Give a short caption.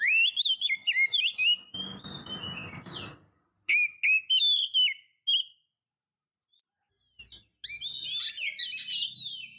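Oriental magpie-robin (kacer) singing: a string of short, sharp notes.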